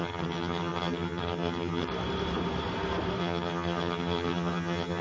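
Ship's engines running steadily: a continuous drone with a thin high whine over it.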